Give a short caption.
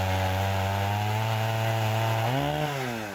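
Chainsaw at full throttle in an Alaskan chainsaw mill, ripping lengthwise through a black cherry log; the engine pitch dips and recovers again and again as it bogs under load.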